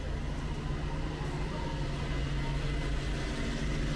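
Steady low mechanical hum with a faint high whine.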